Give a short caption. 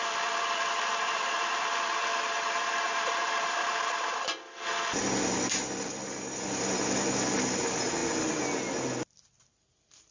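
Metal lathe running steadily with a hand file held against the spinning brass ramrod pipe.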